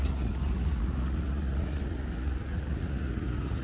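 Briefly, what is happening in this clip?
Loud, unsteady low rumble of wind on the microphone, mixed with motor vehicles and motorcycles passing on the bridge road.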